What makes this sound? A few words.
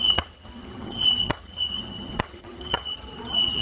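animal call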